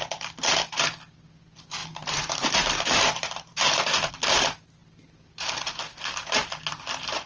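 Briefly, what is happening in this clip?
Crinkling, rustling handling noise in several irregular bursts with short quiet gaps, from hands working with craft materials at the table.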